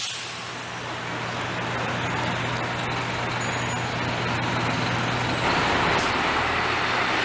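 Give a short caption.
Orion V city transit bus engine running.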